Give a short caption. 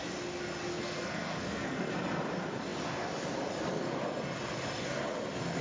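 Airbus A320-200's twin turbofan engines at takeoff power: a continuous jet roar with faint steady whining tones in it, growing gradually louder as the airliner rolls down the runway, lifts off and climbs away.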